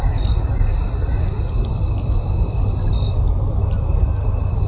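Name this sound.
animal trill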